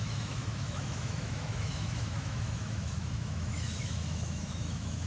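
Steady low rumble of wind noise on the microphone, with a few faint high squeaks and a couple of small clicks near the end.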